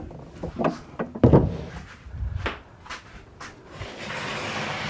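Wooden knocks and clunks as the lid and lift-out tray of an olive ash tool chest are handled, the loudest a thud about one and a half seconds in. From about four seconds in, a steady scraping of wood sliding on wood.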